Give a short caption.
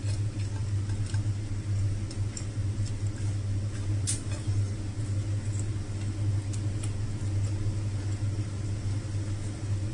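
A person eating rice and grilled okra with their fingers: chewing and mouth smacks, with scattered sharp clicks as food is picked off a plate. A steady low hum runs underneath.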